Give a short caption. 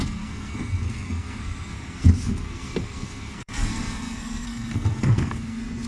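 Dennis Elite 6 bin lorry running while its Terberg TA-DE rear lift raises and tips wheelie bins, with knocks and clatters of the bins against the lift.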